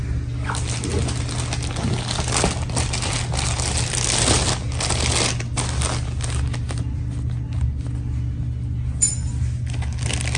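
Clear plastic packaging bags crinkling and rustling as they are handled, with one sharp click about two seconds in, over a steady low hum.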